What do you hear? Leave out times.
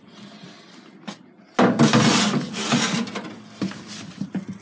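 Aluminium cooking pots scraping and clanking against the wire rack and metal walls of a wood-fired cookstove oven as they are slid in, in a run of scrapes with a few sharp clanks.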